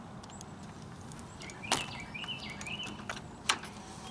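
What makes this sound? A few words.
spring shackle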